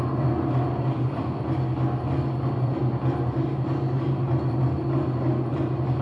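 Loud, distorted accompaniment for an Aztec-style dance, heard as a dense, steady, clattering din with a strong low hum and no clear separate beats.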